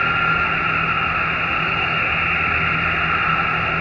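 Receiver noise from a Xiegu X6100 HF transceiver in SSB (USB) on the 20 m band while the dial is tuned across it: a steady hiss with a low hum under it, and a short thin whistle of a carrier about half a second long at the start.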